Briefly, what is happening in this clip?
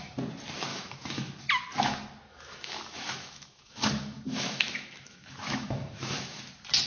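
Slime being pressed and kneaded by hand, giving a dense run of irregular wet clicks, pops and squelches as fingers push into it and air pockets burst.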